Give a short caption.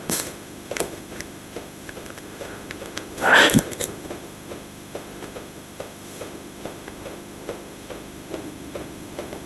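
Lock pick and tension wrench working the pin stack of a Castor Musqué CL pin-tumbler lock: faint scattered clicks and scrapes.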